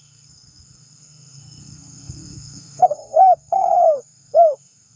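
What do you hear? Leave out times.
Spotted dove cooing.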